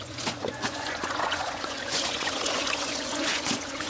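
Water trickling and dripping back into a plastic tub as handfuls of washed fish are lifted out, with a few small splashes, the sharpest near the end.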